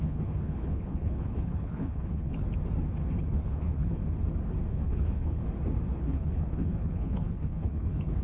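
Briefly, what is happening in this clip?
Covered hopper cars of a freight train rolling past at steady speed: a continuous low rumble of steel wheels on rail with a few faint clicks over the rail joints, heard from inside a car's cabin.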